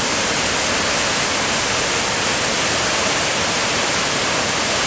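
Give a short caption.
Waterfall and whitewater mountain torrent rushing, a loud, even wash of water noise.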